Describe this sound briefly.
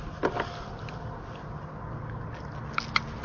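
Handling noise as a just-caught bass is held and moved about on a bass boat: scattered clicks, knocks and scrapes over a low steady rumble.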